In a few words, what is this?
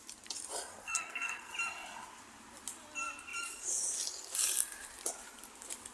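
bird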